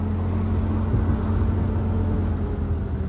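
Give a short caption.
Old farm tractor engine running steadily under a light throttle.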